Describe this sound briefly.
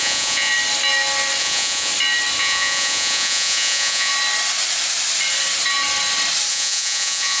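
Sierra Railway No. 3, a 4-6-0 steam locomotive, blowing steam from its open cylinder cocks in a loud, steady hiss.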